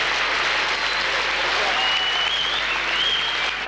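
A large theatre audience applauding steadily after a performance ends.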